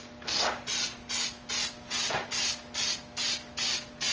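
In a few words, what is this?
spray bottle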